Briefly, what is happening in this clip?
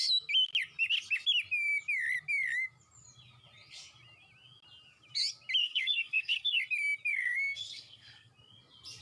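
Oriental magpie-robin singing.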